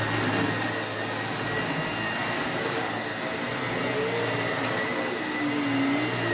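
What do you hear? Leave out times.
Vax Air Steerable corded upright vacuum cleaner running over a rug with a steady motor whine.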